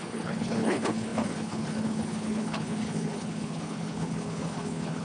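Boat's motor running steadily with an even hum, with a few faint short clicks about half a second in.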